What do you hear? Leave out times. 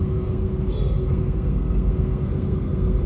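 Airbus A320 with its engines running: a steady, loud rumble of engine and airflow noise with a constant hum tone through it, heard from inside the cabin.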